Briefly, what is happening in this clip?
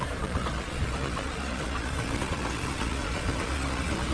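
Heavy construction machinery's diesel engine running with a steady low rumble.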